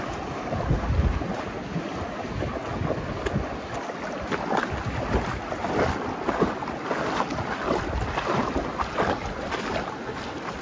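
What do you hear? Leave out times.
River water rushing steadily, with irregular splashes and knocks throughout. Low wind rumbles hit the microphone now and then.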